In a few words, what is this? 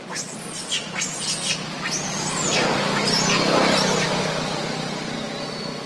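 baby monkey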